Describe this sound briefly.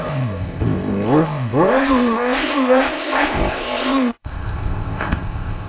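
Motorcycle engine revved over and over.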